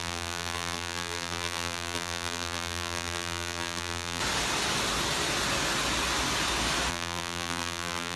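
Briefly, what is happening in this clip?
Spray jets of an automatic motorcycle wash booth spraying the motorcycle.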